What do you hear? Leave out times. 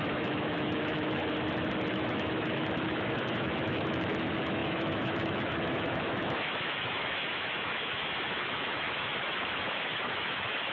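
A motorcycle at highway speed, heard from the rider's seat: a steady rush of wind over the microphone with the engine note underneath.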